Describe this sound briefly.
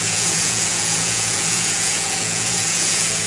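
Electric overhead-drive sheep-shearing machine running steadily, its motor humming and the handpiece cutter buzzing as it shears through the fleece.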